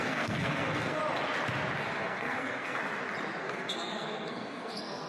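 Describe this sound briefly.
A basketball bouncing a few times on a hardwood court, each bounce a sharp thud over the hall's steady background noise, with faint voices around it.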